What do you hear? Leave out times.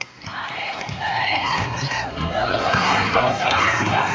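Basketball bouncing on a hardwood gym floor during play, with spectators' and players' voices echoing in the hall.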